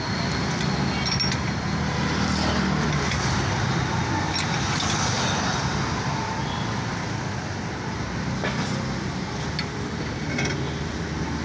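Steady vehicle and traffic noise with a low hum, with scattered sharp metallic clinks of a spanner and socket wrench working a bolt at an auto rickshaw's rear brake drum.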